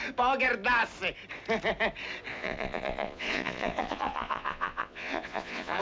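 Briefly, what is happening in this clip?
Human laughter: several long bouts of rapid, repeated snickering and chuckling, with voice sounds in between.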